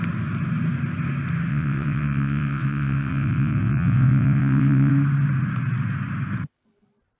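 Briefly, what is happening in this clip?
Street-side rain runoff.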